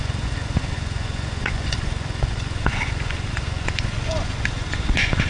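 Off-road vehicle engine idling as a low, steady rumble, with a few sharp clicks and knocks over it and faint distant voices.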